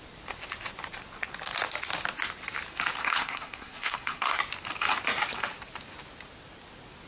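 Clear plastic packaging around a mini keyboard crinkling and crackling in short bouts as it is handled, stopping about six seconds in.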